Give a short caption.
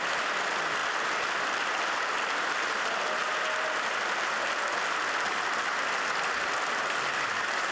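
Long, steady applause from a large assembly of parliamentarians clapping together, with faint voices mixed in.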